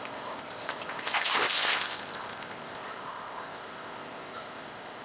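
A hooked fish splashing at the surface beside a small fishing boat as it is reeled in. There is a short burst of splashing about a second in, with a smaller one at the start, and a few faint chirps behind.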